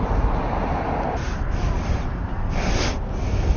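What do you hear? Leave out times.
City street background: traffic on the road alongside.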